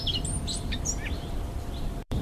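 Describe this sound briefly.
Songbirds chirping, many short high calls overlapping.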